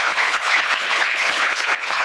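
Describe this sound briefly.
An audience applauding: dense hand-clapping that breaks out all at once and carries on at an even level.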